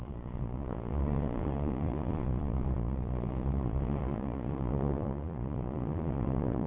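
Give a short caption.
Wind rushing over a GoPro's microphone during a paraglider flight.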